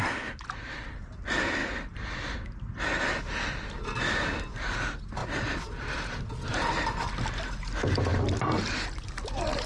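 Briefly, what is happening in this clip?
A man breathing hard and grunting with effort as he hauls a heavy wire-mesh fish trap full of fish up out of a river, with water pouring and dripping off the mesh.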